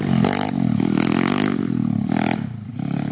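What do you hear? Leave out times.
YCF150 pit bike's four-stroke single-cylinder engine, fitted with a Nibbi 24mm carburetor, revving up and down as it is ridden hard.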